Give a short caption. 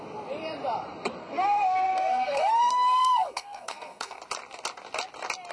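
Spectators cheering.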